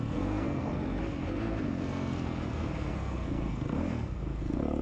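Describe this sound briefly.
Dirt bike engine being ridden hard, its revs rising and falling again and again as it accelerates, shifts and backs off.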